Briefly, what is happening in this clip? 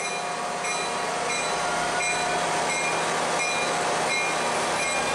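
Tri-Rail diesel locomotive idling at the platform.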